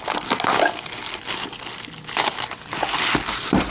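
Plastic shrink wrap crinkling and tearing in short bursts as it is stripped off a sealed trading-card box, then a single sharp knock near the end as the box is set down on the table.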